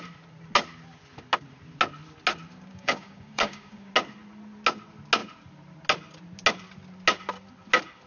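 Sharp wooden knocks, evenly spaced at about one every half to two-thirds of a second, as a fire-charred bamboo cooking tube is struck to split it open.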